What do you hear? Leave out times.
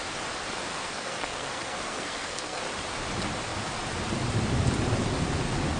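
Steady rain falling.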